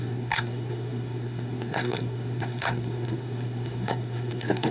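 Fluffy slime being poked and squeezed by fingers, giving about half a dozen short, separate pops and squelches.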